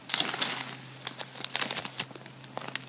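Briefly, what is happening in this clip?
Small clear plastic bag crinkling and crackling in the hands as it is snipped open with scissors.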